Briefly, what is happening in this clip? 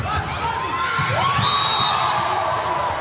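Volleyball rally sounds.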